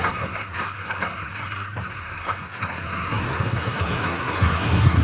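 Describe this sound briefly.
Model train running on the layout.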